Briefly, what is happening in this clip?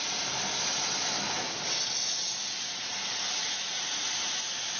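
CNC plasma torch cutting sheet metal: a loud, steady hiss of the plasma arc and its gas jet.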